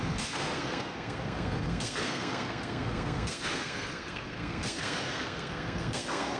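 Five suppressed 9mm pistol shots from a Glock 19 fitted with an AWC Titanium Abraxas wet suppressor freshly packed with lithium grease, fired about one and a half seconds apart. The rounds are 147-grain Winchester ammunition, and each shot echoes briefly in the indoor range.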